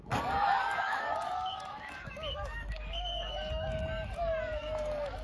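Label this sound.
cheering crowd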